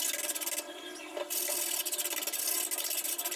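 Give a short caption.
A stiff plastic toothbrush scrubbing a laptop motherboard in several bursts of quick back-and-forth strokes.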